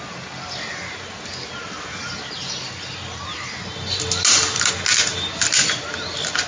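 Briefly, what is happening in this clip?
Crisp fried puri (fuchka) shells being cracked open with the fingers.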